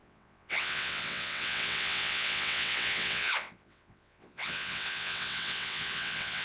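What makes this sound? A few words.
cordless drill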